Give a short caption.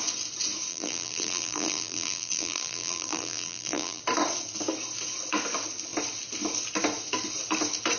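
Onion pieces and whole spice seeds sizzling in hot oil in a metal pan while being sautéed, a spatula scraping and tapping the pan many times as it stirs.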